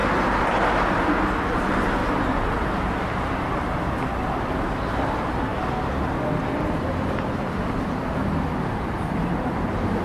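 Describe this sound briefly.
Road traffic on a wet city street.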